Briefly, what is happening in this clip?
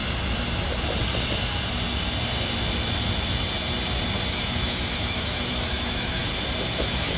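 Polson Logging Co. No. 2 steam locomotive standing still and venting steam in a loud, steady hiss that does not let up.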